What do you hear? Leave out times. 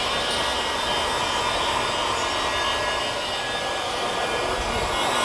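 Electric heat gun blowing steadily. It is warming freshly laminated acrylic resin on a prosthetic socket to speed the cure.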